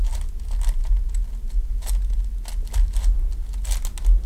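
Plastic 7x7 speed cube turned quickly by hand: irregular clicks and clacks of its layers turning and snapping into place, over a steady low hum.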